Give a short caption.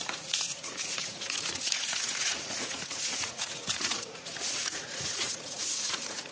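Plastic wrapping and paper crinkling and rustling as a parcel is unpacked by hand, with a steady hum underneath.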